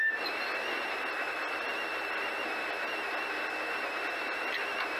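Steady hiss with a faint, slightly wavering high whine from a rally car's helmet intercom line, with two light clicks near the end.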